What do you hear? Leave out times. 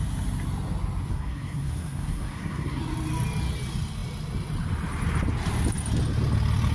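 Fuel tanker truck's engine idling with a steady low hum, while cars and motorcycles pass close by on the road, swelling and fading several times.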